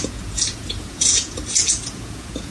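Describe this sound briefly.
Eating by hand, close up: quiet, sharp, wet clicks and smacks of the mouth and fingers on the food.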